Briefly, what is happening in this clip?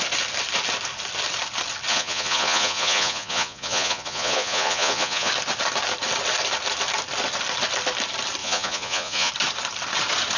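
Kitchen aluminum foil being scrunched up by hand.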